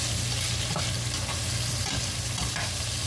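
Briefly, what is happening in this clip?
Chicken pieces with onion, garlic and ginger sizzling in oil in a stainless steel pot, sautéing. Frequent clicks and scrapes come from a metal utensil stirring against the pot, over a steady low hum.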